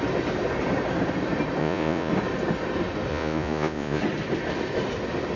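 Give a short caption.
A train rolling past at trackside.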